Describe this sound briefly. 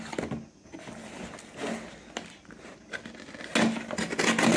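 A knife slitting the packing tape on a cardboard shipping box, with scraping and rustling of the cardboard as it is handled and the flaps are pulled open. There are several short harsh bursts.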